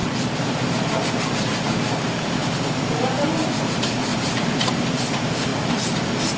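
Nail file rubbing on acrylic nails in short strokes, about two a second, shaping the stiletto points.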